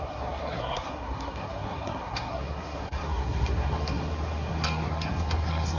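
Outdoor background noise: a steady low rumble that gets louder about halfway through, with faint distant voices and a few light clicks.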